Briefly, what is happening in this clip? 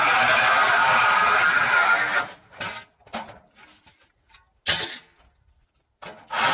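Flex 24-volt cordless reciprocating saw cutting the steel of an RV trailer frame.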